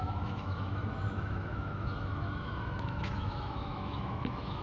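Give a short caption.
A siren wailing, its pitch sliding slowly up and down, with two wailing tones overlapping at times.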